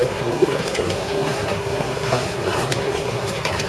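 A steady low hum with a faint buzz, and a few faint ticks scattered through it.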